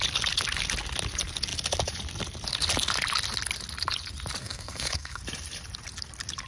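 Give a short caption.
Call ducks feeding in shallow water: wet dabbling and splashing with sharp bill clicks and crunches as they bite and tear cabbage leaves.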